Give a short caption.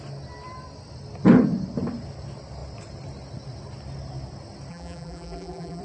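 Insects chirring steadily in a high, even drone.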